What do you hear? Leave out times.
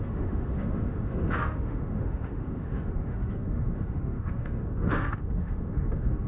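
Wind rumbling on a camera microphone worn by a rider on a horse moving across grass, with the horse's faint hoofbeats.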